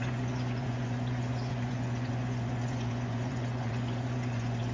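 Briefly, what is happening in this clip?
Chicken thigh frying in hot oil in a pan: a steady sizzle with scattered small pops and crackles, over a steady low hum.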